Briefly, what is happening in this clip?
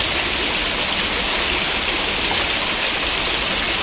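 Stream water flowing steadily, an even, unbroken rush.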